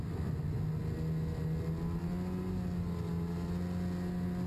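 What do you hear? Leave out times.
Snowmobile engine running steadily at trail speed.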